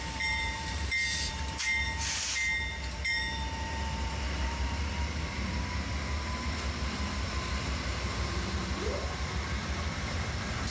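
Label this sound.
diesel locomotive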